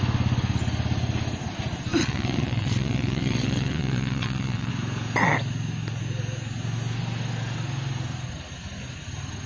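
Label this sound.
engine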